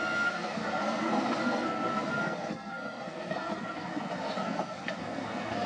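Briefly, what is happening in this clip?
Diesel engines of a wheel loader and dump trucks running under load while pushing and tipping rock, with scattered knocks of rock.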